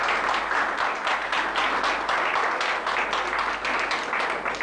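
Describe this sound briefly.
Audience applauding.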